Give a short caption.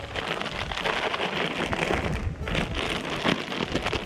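A Ziploc plastic bag crinkling and rustling as walleye pieces are shaken inside it to coat them in pancake batter.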